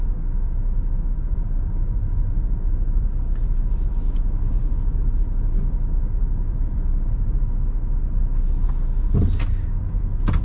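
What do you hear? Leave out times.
Steady low rumble of a car idling, heard from inside the cabin.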